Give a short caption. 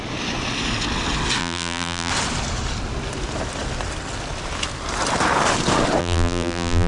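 Wind rushing over the microphone of a handlebar camera on a fat-tyre electric bike riding through snow.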